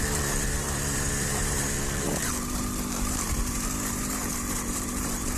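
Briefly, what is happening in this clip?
Trials motorcycle engine running under the rider.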